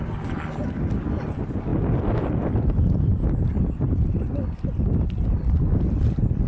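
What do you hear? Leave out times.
Wind buffeting the camera microphone.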